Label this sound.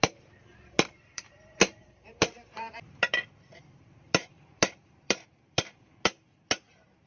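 blacksmith hammer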